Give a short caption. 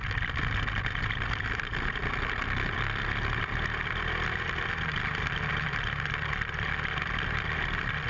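Dual-sport motorcycle engine running while riding along a dirt road, its low note swelling and easing a little with the throttle, mixed with steady wind and road noise on the bike-mounted microphone.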